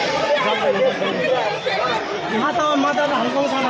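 Several people talking at once, their voices overlapping in a steady babble of close-by chatter.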